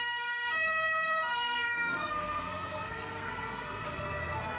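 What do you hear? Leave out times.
Swiss police car's two-tone siren alternating between a high and a low note.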